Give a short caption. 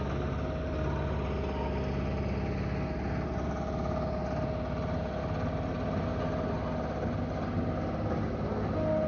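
A small motor running steadily, a constant engine-like drone with a steady whine over it.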